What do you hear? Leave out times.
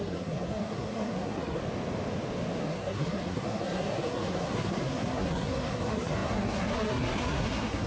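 Ocean surf breaking and washing up a sandy beach.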